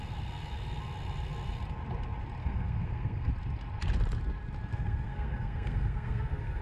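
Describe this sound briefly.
Road bike rolling along at speed, heard from a camera mounted on the handlebars: steady wind and tyre rumble with mechanical rattle and ticking from the bike.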